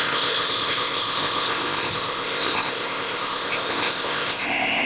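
Electric hand mixer running steadily at speed, its twin metal beaters whisking thin cake batter in a glass bowl.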